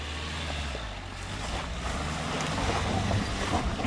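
Dacia Duster 4x4's engine running low and steady as it crawls over a rocky forest track, with tyres crunching over stones and gravel; the crunching grows louder toward the end.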